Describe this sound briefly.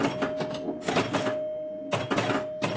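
Electromechanical Williams Fun Fest pinball machine in play: rapid bursts of clacking from its score reels, relays and coils as points score, with short ringing tones among the clacks.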